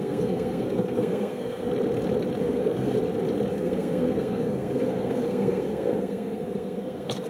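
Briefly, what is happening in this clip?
Steady rushing of wind over a handlebar-mounted camera, with tyre noise from a bicycle rolling along an asphalt path.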